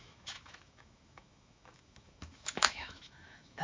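Hardback picture book being opened and handled: soft paper and cover rustles, with one brief, louder rustle about three seconds in.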